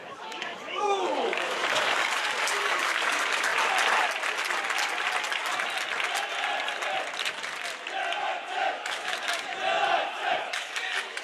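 Football stadium crowd cheering, surging loudly about one and a half seconds in, then carrying on with clapping and raised voices.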